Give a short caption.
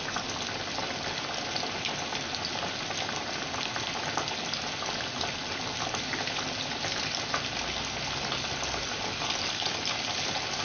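Breaded pork cutlet (tonkatsu) deep-frying in hot oil: a steady, dense sizzle full of fine crackles, with a few sharper pops now and then.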